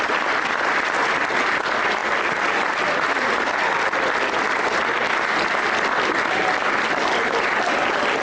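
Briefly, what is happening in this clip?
Large audience applauding steadily and at length, a dense even clatter of many hands clapping.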